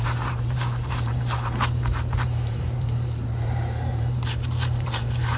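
Pastry brush stroking oil over folded flatbread pastries in a metal baking tray: quick, repeated soft rasping strokes, with a brief pause around the middle. A steady low hum runs underneath.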